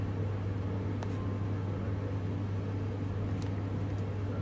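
A steady low machine hum, like a running kitchen appliance or fan, with two faint clicks, one about a second in and one past the middle.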